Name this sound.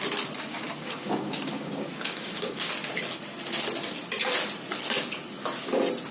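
spatula in pot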